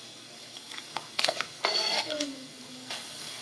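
Chopped kielbasa pieces pushed off a plastic cutting board into broth in a ceramic slow-cooker crock: a few faint clicks, then a short scraping, splashing burst about one and a half seconds in.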